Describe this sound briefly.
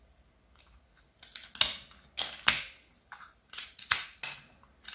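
Carving knife shaving a small wooden branch: many short slicing cuts at an uneven pace, some coming in quick runs, with short gaps between.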